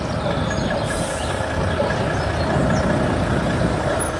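Diesel engine of a Volvo FH heavy recovery truck running steadily at low speed as the truck drives slowly past.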